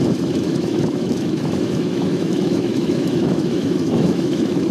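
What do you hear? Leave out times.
Bicycle riding over a rough trail: a steady rumble of tyres and jolting, with scattered knocks and rattles from bumps.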